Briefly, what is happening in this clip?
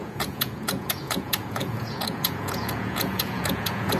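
Front brake lever of a Yamaha Soul GT scooter being pumped over and over to bleed air from the hydraulic disc brake.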